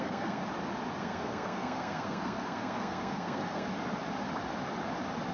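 Water spilling over a low concrete weir and rushing over rocks in shallow rapids: a steady rush with no breaks.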